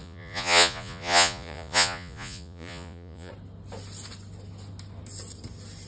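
A printed paper sheet torn along a steel ruler in three quick rips, leaving a rough torn edge; softer rustling of the paper being handled follows.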